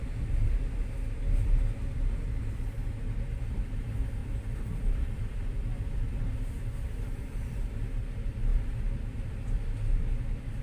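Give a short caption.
Passenger train running at speed, heard from inside the carriage as a steady, deep running noise.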